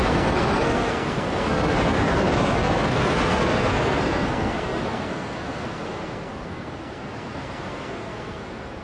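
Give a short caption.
Rushing wind and small waves washing against a rocky shoreline.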